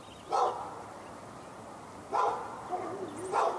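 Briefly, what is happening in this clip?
A dog barking over and over at the dog next door.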